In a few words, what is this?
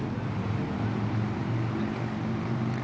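traffic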